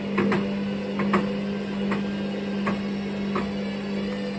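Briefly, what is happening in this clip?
Hoover DynamicNext washing machine in its drain-and-spin stage.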